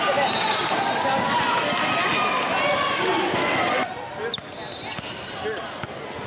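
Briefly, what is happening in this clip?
Busy indoor basketball gym: many overlapping voices with basketballs bouncing on a hardwood court.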